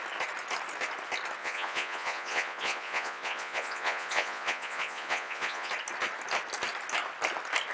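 Audience applauding, many hands clapping steadily throughout.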